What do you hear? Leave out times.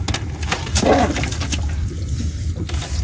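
A fishing net being hauled hand over hand over the side of a small boat: water splashing and dripping, with scattered knocks and rattles of net and hull.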